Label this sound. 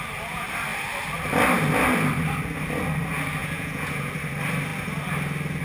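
motorcycle engine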